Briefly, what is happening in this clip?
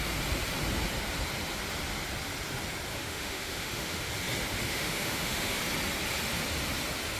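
Sea surf washing in white water over a row of concrete tetrapods, a steady wash of breaking waves.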